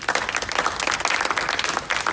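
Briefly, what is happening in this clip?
Audience applauding.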